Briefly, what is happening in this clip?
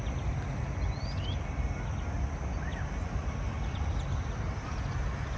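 Birds chirping.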